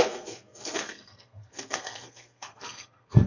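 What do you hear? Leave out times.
Crinkling and rustling of a foil hockey card pack wrapper being torn open and handled, in several short bursts.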